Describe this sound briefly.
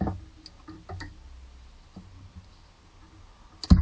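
A hand tool clicking and knocking against metal while working on bolts at the engine's belt pulleys: irregular sharp clicks, some in quick clusters.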